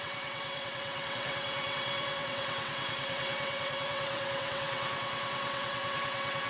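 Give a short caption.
CNC router spindle, a trim-router motor, running at a steady high whine while its bit cuts an outline into a sheet.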